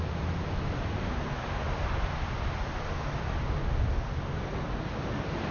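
Low surf washing onto a sandy beach, a steady hiss of water, with wind buffeting the microphone underneath.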